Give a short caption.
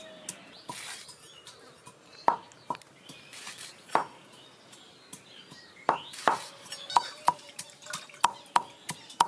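Hand food preparation with a stone pestle and grinding slab and a bonti blade.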